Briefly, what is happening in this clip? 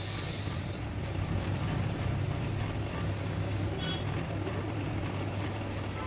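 Compressed-air paint spray gun hissing steadily over the hum of a running air compressor.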